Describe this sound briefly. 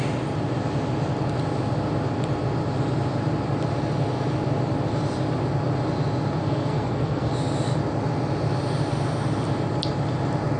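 Bus engine running with a steady low drone, heard from inside the passenger cabin.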